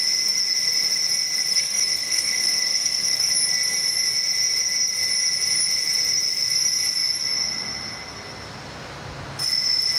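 Altar bell ringing continuously in a steady high ring during the elevation of the consecrated host. The ringing fades out about seven seconds in and starts again abruptly about two seconds later.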